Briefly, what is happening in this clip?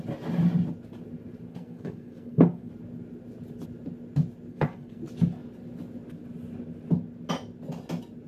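Cordless drill driving screws into pine framing in short bursts.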